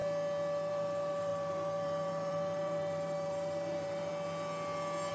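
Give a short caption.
Woodshop machinery running steadily with a high-pitched whine of several steady tones over a low hum.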